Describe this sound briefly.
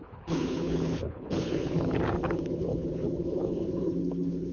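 Wind on the microphone of a camera riding on a moving e-bike: a steady low rumble with a droning hum that shifts slightly in pitch, broken by a few brief dropouts.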